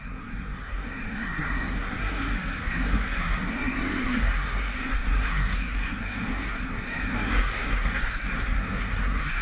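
Arctic Cat M8000 snowmobile's two-stroke 800 cc twin running under way, its pitch rising and falling several times as the throttle is worked, over a steady rush of wind noise.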